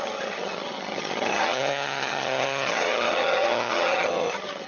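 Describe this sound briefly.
Small Stihl MS 150 two-stroke chainsaw plunge-cutting a slot through a thick wooden slab.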